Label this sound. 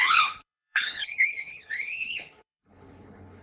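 cry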